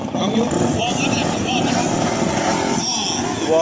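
Several 150 cc racing motorcycles, a mix of two-stroke and four-stroke engines, running together on the starting grid, with bikes pulling away for a warm-up lap near the end.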